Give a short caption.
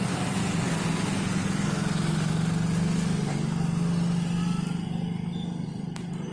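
A motor vehicle passing on the road.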